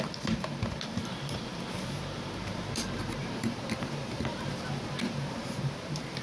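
Plastic clicks and knocks of a Charger Doctor USB meter and cable being unplugged from one Apple USB power adapter and plugged into another. About eight separate clicks, the sharpest just after the start, about three seconds in and about five seconds in.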